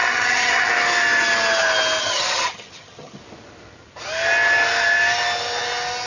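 Battery-powered electric wine opener's small motor whirring as it drives its corkscrew into the cork, in two runs. The first stops under three seconds in, its pitch sagging slightly just before it stops. The second starts about four seconds in.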